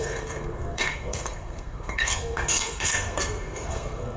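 A spatula scraping and knocking against a pan as dissolved china grass (agar) is scraped out into a glass bowl of pudding mix: a series of sharp clinks and scrapes.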